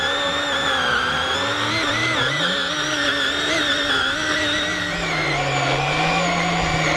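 Greenworks battery-powered chainsaw cutting through a thick log: the electric motor and chain whine steadily, the pitch wavering slightly as the chain bites into the wood.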